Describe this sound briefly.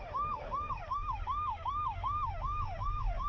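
Motorcycle escort siren.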